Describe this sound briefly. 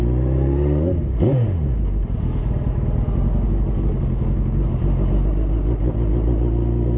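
Suzuki Hayabusa's inline-four engine running under way, heard close from the bike.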